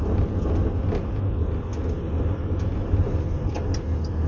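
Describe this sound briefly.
A car driving slowly, a steady low rumble of engine and tyre noise heard from the moving car.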